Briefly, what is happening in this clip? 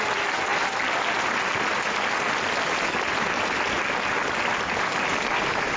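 Crowd applauding: dense, steady clapping from many people.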